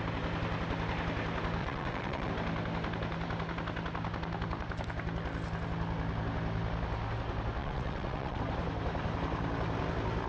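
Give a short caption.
Military turbine helicopter running.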